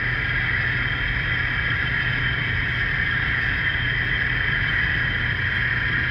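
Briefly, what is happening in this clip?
Model diesel locomotives' sound decoders playing a steady engine drone through small onboard speakers.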